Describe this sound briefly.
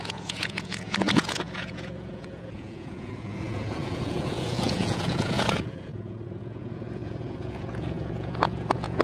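A car's engine running slowly as its tyre rolls over objects on concrete and crushes them.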